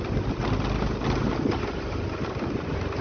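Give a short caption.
Wind buffeting the microphone, a steady low rumble with some uneven gusts and no clear pitch.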